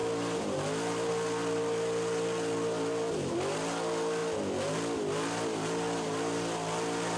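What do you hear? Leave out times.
A mud truck's LS V8 revs hard at high rpm, the pitch climbing and falling as the throttle is worked while it digs through deep mud.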